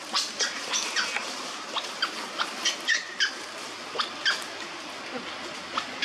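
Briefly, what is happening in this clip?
Macaques giving many short, high-pitched squeaks and chirps, scattered irregularly, some dipping slightly in pitch.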